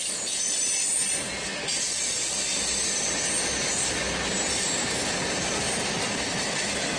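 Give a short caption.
Freight train of tank cars rolling past: a steady rumble of steel wheels on rail with a thin, high-pitched wheel squeal.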